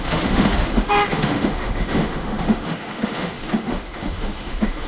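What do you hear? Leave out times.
Loud rumbling and clattering vehicle or heavy-machinery noise.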